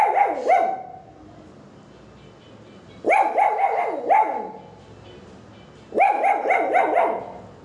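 A Pomeranian barking in four bursts of several quick, high-pitched yaps each, with pauses of about two seconds between the bursts.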